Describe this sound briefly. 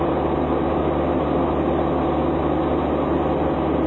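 Steady, unchanging mechanical drone with a rushing hiss from a truck being fuelled at a diesel pump.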